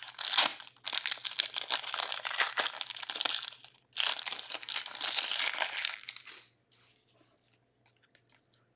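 Foil trading-card pack wrapper being torn and crinkled by hand, in two long stretches with a short break a little before halfway. After that come only faint clicks as the cards are handled.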